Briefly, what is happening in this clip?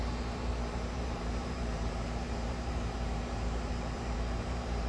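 Outdoor air-conditioner condenser unit running with a steady mechanical hum.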